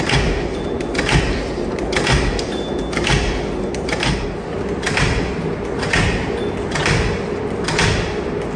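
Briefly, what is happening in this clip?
FUZE semi-automatic double-sided tape applicator running with a steady hum.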